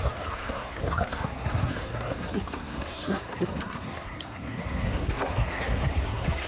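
Water trickling and gurgling along the hull of a small sailing boat under way, with a faint low rumble underneath and small scattered ticks.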